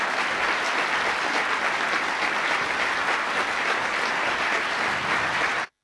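Audience applauding steadily, cut off abruptly about five and a half seconds in.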